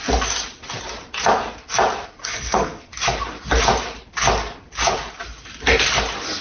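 Kitchen knife slicing through a head of cabbage and knocking on the cutting board: a string of irregular cuts, roughly two a second, some sharper than others.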